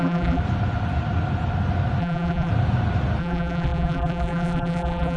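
RMT F-FAB three-roll aircraft roll machine running with a steady hum and whine as a large sheet-metal cone blank goes through its rolls, the whine's pitch shifting near the end. A brief noisy rattle at the very start.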